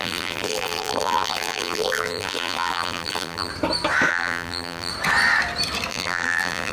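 A steel spoon stirring red food colouring into milk in a glass bowl, the liquid swishing. In the second half there is a short sound about once a second.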